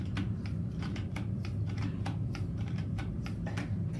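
Quick, irregular clicks, several a second, as a sponge mop is worked up and down in a plastic bucket of water. A steady low hum runs underneath.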